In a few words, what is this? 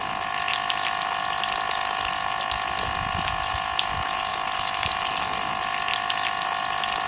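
water pump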